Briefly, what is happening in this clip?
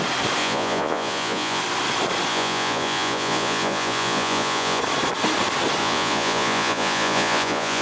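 Diesel railcar running along the track, heard from its open-air deck: a steady rush of wheels on rail and passing air.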